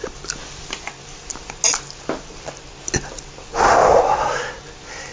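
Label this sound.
handling noise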